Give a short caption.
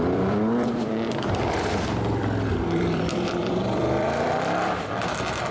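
Car engines running and accelerating through a tight corner one after another in slow traffic.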